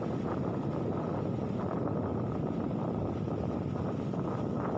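Steady rushing noise of wind buffeting the microphone over breaking surf.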